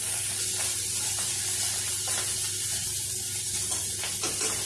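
Small fish pieces shallow-frying in oil in a kadhai, sizzling steadily, with a few scrapes of a steel spatula against the pan as the pieces are turned, about two seconds in and again near the end.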